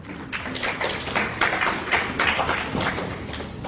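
Scattered audience applause from a smallish crowd, with separate claps audible. It starts about half a second in and dies away near the end.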